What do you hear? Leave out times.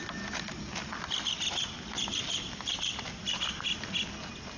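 Footsteps of a runner on a dirt field, quick irregular steps and shuffles.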